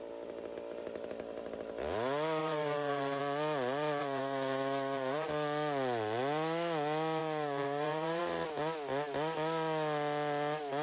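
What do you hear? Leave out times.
McCulloch 125 Super Pro two-stroke chainsaw at full throttle, cutting deep into a large knotty stump; its engine speed wavers as the chain bogs and recovers in the wood.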